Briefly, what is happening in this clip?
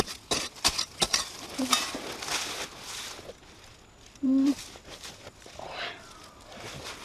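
Hands scraping and scratching in dry, crumbly soil and dry twigs, digging out a root tuber. The scratching and rustling come in irregular bursts, with sharp clicks of dirt and sticks.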